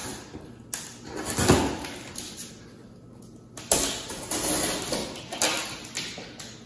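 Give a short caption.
Scissors cutting along the packing tape on a cardboard box.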